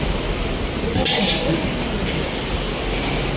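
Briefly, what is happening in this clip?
Steel LPG gas cylinder knocking against concrete steps.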